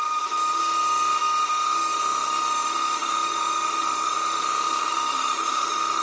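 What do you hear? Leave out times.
DIY CNC lathe turning a metal handle: a steady high whine from the running machine over a hiss of cutting.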